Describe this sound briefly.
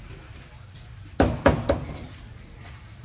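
Cleaver chopping roasted meat on a thick round wooden chopping block.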